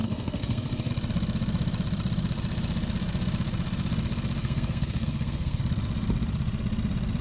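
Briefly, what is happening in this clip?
Small boat's outboard motor running under way with a steady, strongly pitched hum.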